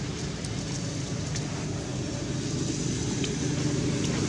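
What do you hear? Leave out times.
A steady low engine hum that slowly grows louder, with a few faint ticks.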